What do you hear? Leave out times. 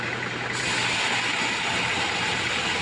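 Band sawmill running steadily, its blade sawing through trembesi (rain tree) timber.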